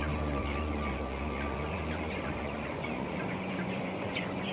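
Dense, continuous peeping and clucking of a large flock of 22-day-old broiler chickens, over a steady low hum from the poultry house's big exhaust fans.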